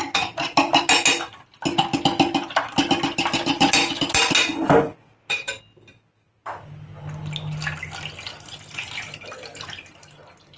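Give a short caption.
A metal fork beating an egg in an enamelled steel bowl, the tines clicking rapidly against the bowl with two brief pauses.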